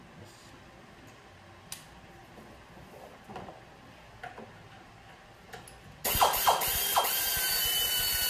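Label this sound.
air wrench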